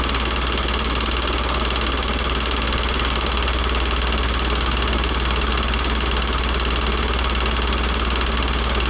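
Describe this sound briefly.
Film projector running steadily: a constant mechanical hiss over a low hum.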